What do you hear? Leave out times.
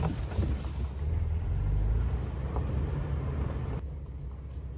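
Off-road vehicle driving along a wooded trail: a steady low engine and road rumble with wind noise and scattered knocks and rattles.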